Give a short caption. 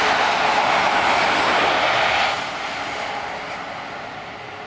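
Motorway traffic passing: tyre and engine noise of cars and lorries.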